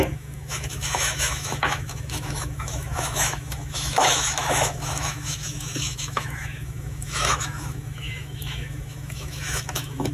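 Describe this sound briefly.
Paper and craft materials being handled at a work table.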